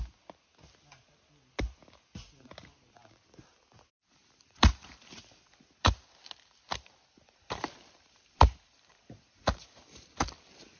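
A hand tool chopping into the ground and roots to dig out a bamboo shoot: sharp strikes, a few at first, then about one a second through the second half.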